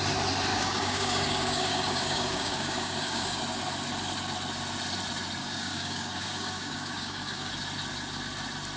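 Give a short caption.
Compact tractor's engine running steadily at working speed while driving a three-point drum mower through tall grass.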